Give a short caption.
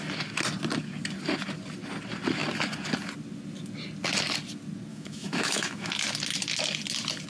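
Foil Pokémon booster pack wrapper crinkling and tearing, with cards being handled. It goes in scattered crackles and rustles.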